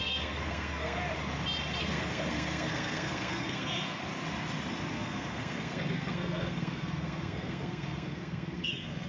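Busy street traffic noise with voices in the background, and short high horn toots near the start, about one and a half seconds in, and again about eight and a half seconds in.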